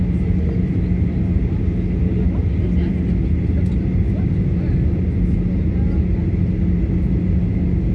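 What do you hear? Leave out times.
Airliner cabin noise while taxiing: a steady engine drone with a constant low hum and a faint high whine over a low rumble, holding the same level throughout.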